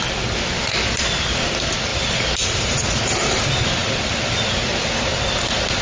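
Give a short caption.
Pocket knife cutting into an eastern white pine carving.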